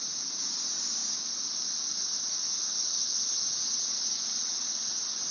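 A steady high-pitched drone of insects in the trees, over the rushing noise of a bicycle riding along a paved trail.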